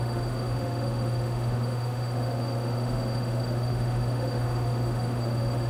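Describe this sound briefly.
Steady drone of a Cessna 182's six-cylinder piston engine and propeller heard inside the cabin in flight: a low, even hum with a hiss above it.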